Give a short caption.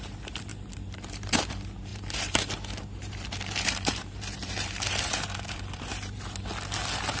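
Plastic courier mailer bag being crinkled and pulled open by hand, with dense crackling and sharp snaps scattered throughout. A faint steady low hum runs underneath.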